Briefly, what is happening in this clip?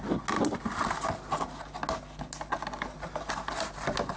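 A small nylon zip tie being pulled closed through holes in a plastic RC car body, its ratchet giving irregular sharp clicks, along with scraping as the plastic shell is handled.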